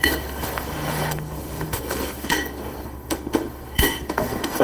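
Cylinder head bolts being cracked loose with a breaker bar and 15 mm socket: three sharp metallic cracks, each with a brief ring, one right at the start, one midway and the loudest near the end.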